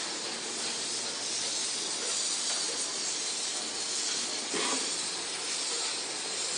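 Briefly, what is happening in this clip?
Gas torch flame hissing steadily as it melts silver in a crucible.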